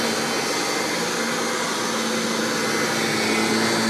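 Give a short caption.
Kirby G5 upright vacuum cleaner running steadily: a continuous motor hum and rush of air that swells and eases slightly. Its motor is one the owner finds weak and short of power.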